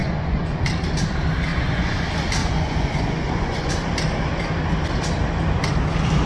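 Melbourne tram running at a city tram stop: a steady low rumble with scattered sharp clicks.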